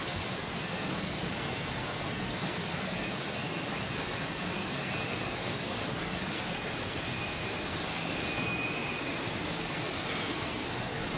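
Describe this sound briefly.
Wohlenberg 137 paper cutting line running.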